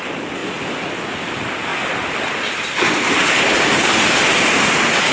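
Sea waves washing onto the shore in a steady rush of surf, swelling into a louder breaking wave about halfway through that dies back over the next two seconds.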